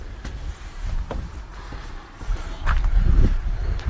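Wind buffeting the microphone, a low rumble that swells for about a second near the end, with a few soft knocks from walking.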